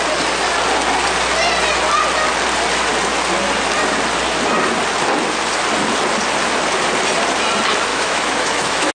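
Heavy rain pouring down, a steady dense hiss of water falling on the street, with faint voices under it. The sound cuts out abruptly for a moment near the end.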